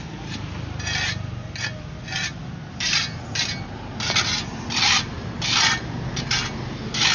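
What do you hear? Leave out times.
Metal shovel blade scraping across concrete paving stones while scooping up dirt and dead leaves.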